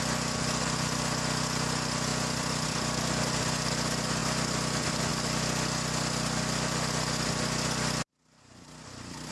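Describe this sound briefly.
Champion 7000-watt dual-fuel portable generator's single-cylinder engine running steadily.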